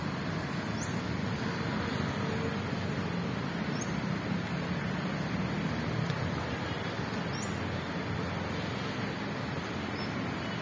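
Steady city road traffic noise: a continuous low rumble from vehicles on a busy multi-lane street.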